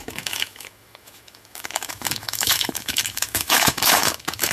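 Foil wrapper of a 2018 Panini Contenders football card pack crinkling and tearing open in the hands, starting about two seconds in and loudest near the four-second mark.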